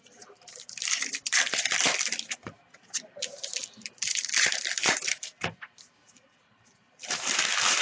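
Trading card pack wrappers being torn open and crinkled by hand: three bursts of crinkling noise with sharp clicks, the first about half a second in, the last near the end.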